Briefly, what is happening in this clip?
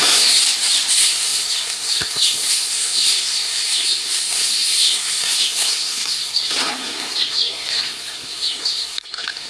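Oyster mushrooms and vegetables frying in a wok over a fire, the pan being shaken and tossed.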